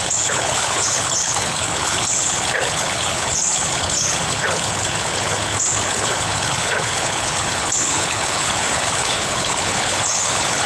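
Garden pond ambience: water trickling steadily. A short high chirp repeats about every two seconds, with a few soft plinks in between.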